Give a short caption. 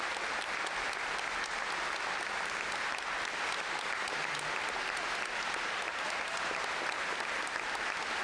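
Audience applauding steadily, with dense clapping throughout.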